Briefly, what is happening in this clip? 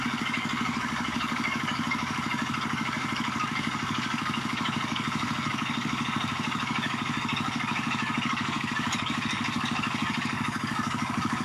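Diesel engine running steadily at a constant speed, an even hum with no revving.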